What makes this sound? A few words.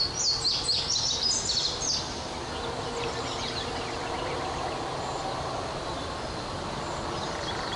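songbird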